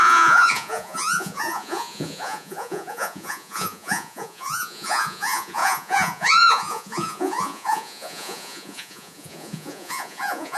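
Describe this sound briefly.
Two-week-old puppies whimpering and squealing as they jostle to nurse. They make high, wavering little calls in bouts of rapid cries, with short lulls between.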